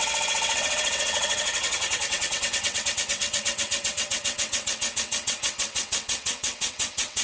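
Pump of a 20-ton hydraulic shop press running under load as the ram squashes a 1 kg silver bar: a fast, even pulsing beat that slows steadily, to about seven beats a second near the end, as the press works harder against the metal.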